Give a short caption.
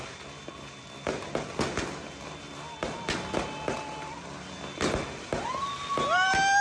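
Aerial fireworks and firecrackers going off in a rapid, irregular string of bangs and crackles.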